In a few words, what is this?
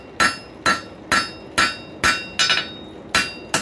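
anvil hammering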